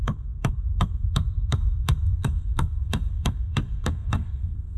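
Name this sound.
hatchet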